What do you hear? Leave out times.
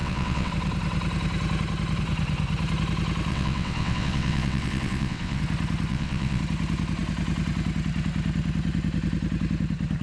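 Triumph Street Scrambler's 900 cc parallel-twin idling steadily.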